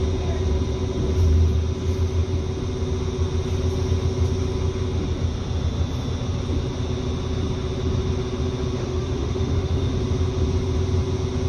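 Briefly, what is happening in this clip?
Inside a MAZ 105 city bus under way: a steady low rumble of engine and road with a faint steady whine.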